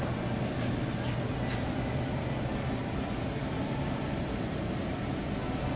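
Steady supermarket background noise: a constant low hum with an even hiss over it and a few faint clicks.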